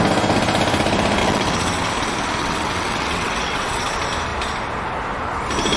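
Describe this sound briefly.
Jackhammer breaking pavement in long runs of rapid hammering, easing off briefly between runs.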